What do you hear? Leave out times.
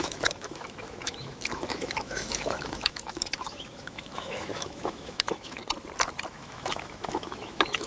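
Close eating sounds: slurping and sucking at shellfish and stew, with frequent sharp clicks and clacks of sea-snail shells and chopsticks against each other and the cast-iron cauldron lid.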